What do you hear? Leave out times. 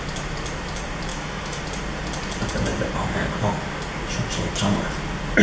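Scattered light clicks on a laptop's keys and buttons as a PDF is paged through.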